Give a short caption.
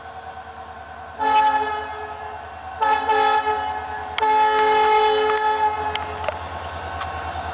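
Diesel locomotive sounding its multi-note horn in about six blasts.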